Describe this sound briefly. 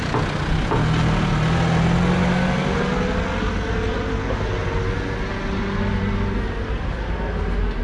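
Street traffic: a motor vehicle engine running and passing over a steady low rumble.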